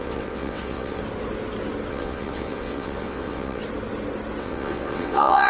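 Steady low hum of an electric fan running, over room tone, with a few faint ticks.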